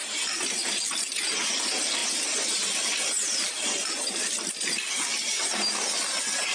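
Automatic ball bearing assembly line running: a dense, continuous clatter of steel bearings and rings clinking against metal tracks and fixtures, with machine mechanisms working and a few brief falling high-pitched sounds.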